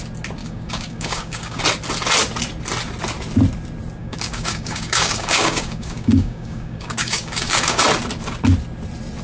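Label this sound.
card pack wrapper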